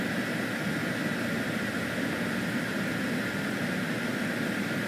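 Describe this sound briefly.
Steady hum and hiss of a wall air conditioner running.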